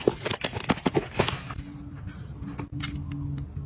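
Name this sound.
makeup packaging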